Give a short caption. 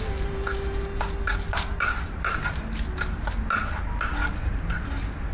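Metal spoon stirring diced raw salmon in a stainless steel bowl, clinking and scraping against the bowl's sides at an irregular pace.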